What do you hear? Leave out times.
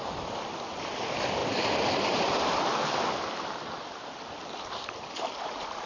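Small sea waves breaking and washing up a sandy and rocky shore.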